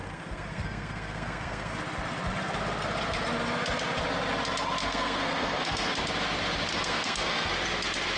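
Miniature ride-on train with its passenger cars rolling past on small-gauge track: a steady rumble of wheels on rail that swells to a peak about halfway through and eases off near the end, with a run of quick clicks in the middle.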